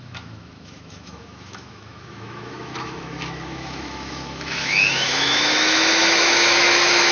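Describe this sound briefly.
Corded electric drill boring into an aluminium frame, its motor whine rising as it speeds up, holding.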